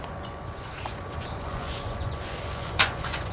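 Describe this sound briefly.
Footsteps and handling noise from a person walking through a garden.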